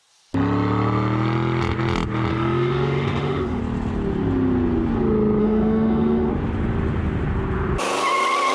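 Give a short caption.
Car engine revving hard.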